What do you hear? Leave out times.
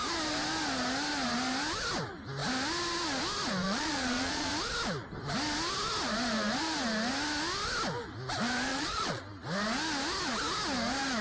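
FPV quadcopter's brushless motors whining, heard through the onboard camera, their pitch wavering up and down constantly as the quad's unstable PID tune makes it hunt.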